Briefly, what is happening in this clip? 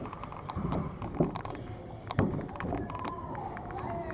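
Roller coaster train of an Intamin hydraulic-launch coaster rolling slowly, with scattered clicks and knocks from the cars and track.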